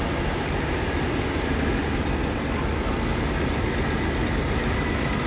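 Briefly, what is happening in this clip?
Scania P340's five-cylinder diesel engine idling steadily, heard close up from the open engine bay with the cab tilted forward.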